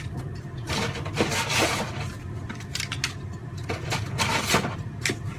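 Dry lasagne sheets being laid into a ceramic baking dish: soft brushing and scraping as they are slid into place, with several light clicks and taps of the stiff pasta against the dish and against each other.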